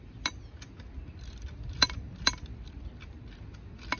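Ratcheting socket wrench tightening a stainless steel bolt on a steel rail clip: a few sharp metallic clicks and clinks, the loudest about two seconds in and again half a second later.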